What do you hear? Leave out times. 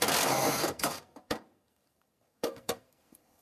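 Ratchet wrench with a 14 mm socket clicking as it loosens a nut.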